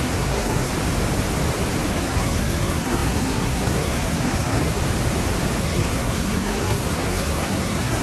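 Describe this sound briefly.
A river in flood after heavy rain, rushing over a rocky waterfall cascade as a loud, steady wash of white water.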